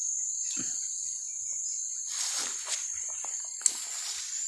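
Steady, high-pitched chorus of insects, with a few faint rustles and one sharp click about four seconds in.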